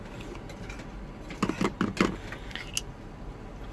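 Clicks and knocks from a portable hand coffee grinder being twisted apart and its grinder section lifted off the cup: a quick cluster of sharp clicks about halfway through, then one more click near the end.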